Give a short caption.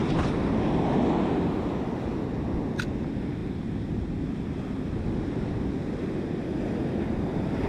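Ocean surf breaking and washing up a sandy beach, with wind buffeting the microphone. A few faint sharp ticks sound over it.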